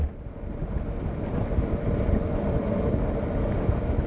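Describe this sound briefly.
Steady rush of wind on the microphone and road noise during a fast downhill descent.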